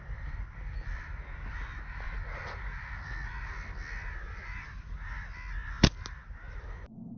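Crows cawing, many calls overlapping, over a low rumble. A single sharp click comes a little after five and a half seconds in, and about a second later the sound cuts abruptly to a quieter low hum.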